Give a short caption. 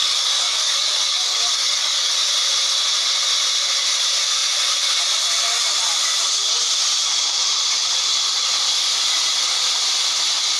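Large sawmill band saw running and cutting through timber, a steady, high-pitched rushing noise with no break.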